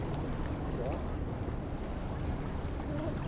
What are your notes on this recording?
Long recording of the sound of the River Thames with river traffic and aircraft sounds. Recorded from Island Gardens on the Isle of Dogs 3.06.18. on Zoom H5 with external shotgun microphone by Jamie McCarthy